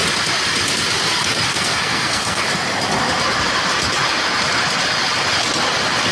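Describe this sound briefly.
Miniature railway train running along narrow-gauge track: a steady rumble of wheels on the rails.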